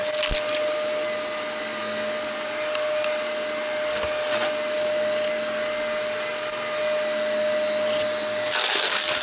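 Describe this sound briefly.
Upright vacuum cleaner running with a steady motor whine and rushing air.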